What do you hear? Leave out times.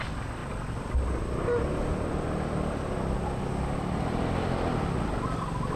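Outdoor ambience: a steady low rumble.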